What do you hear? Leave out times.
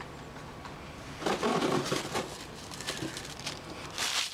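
Plastic diecast-car display boxes being handled, rustling and clicking in three short bursts.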